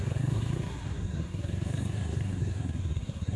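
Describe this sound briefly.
Honda Megapro single-cylinder four-stroke engine, swapped into a Yamaha Mio scooter, running at low speed with a steady low-pitched throb.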